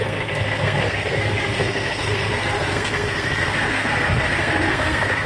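An engine running steadily at an even pace, a low hum with a faint high whine above it.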